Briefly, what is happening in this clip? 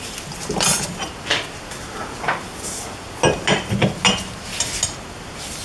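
Scattered light metallic clicks and clinks from adjusting the jaws of a four-jaw lathe chuck.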